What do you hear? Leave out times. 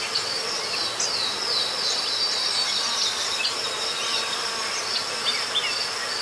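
A steady, high-pitched insect trill that pulses rapidly without a break. Over it come short scratchy strokes of a graphite pencil on sketchbook paper, in a few bursts.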